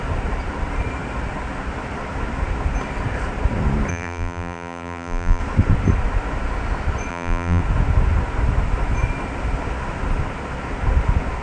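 Steady low rumble of background noise with a faint steady hum, broken only by a couple of soft low thumps.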